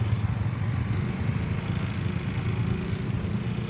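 Small motorcycle engine running steadily.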